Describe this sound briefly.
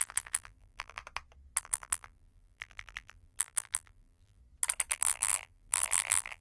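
Fast typing on an MMStudio Class80R2 mechanical keyboard with Gateron EF Grayish tactile switches and KDA-profile PBT keycaps, its built-in solenoid clicking along with the keystrokes.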